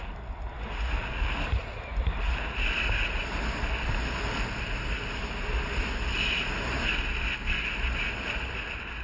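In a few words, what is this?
skis on snow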